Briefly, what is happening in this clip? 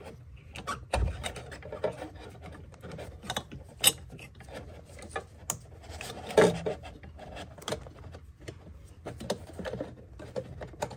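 Gloved hands working on parts deep in a car's engine bay: irregular clicks, taps and rubbing of plastic and metal.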